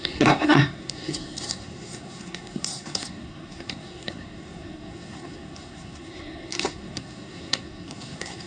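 A few sharp clicks and light scrapes of small craft magnets being taken off a pair of metal scissors, loudest as a double click about half a second in. Then fainter clicks and rustles as a roll of glue-dot tape is handled.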